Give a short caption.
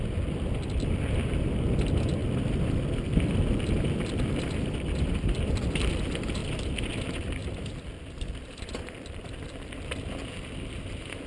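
Mountain bike riding a dirt trail, heard through a helmet-mounted camera: tyres rolling and crunching over dirt and grit.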